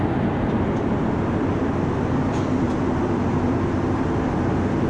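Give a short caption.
Loud, steady roar and rumble inside the cabin of a Boeing 757-200 airliner.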